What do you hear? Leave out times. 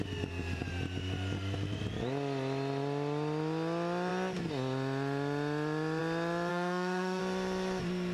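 2012 Triumph Street Triple 675R's 675 cc inline-three, through an aftermarket MASS exhaust, revving up and coming off the throttle again and again while riding. The revs climb and fall repeatedly.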